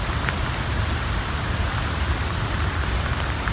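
Light rain: a faint, steady patter with a few sharper drop ticks here and there.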